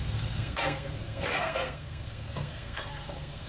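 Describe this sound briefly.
Banana-stem pieces frying in hot oil in a kadai, sizzling while a spatula stirs and scrapes against the pan with frequent clicks.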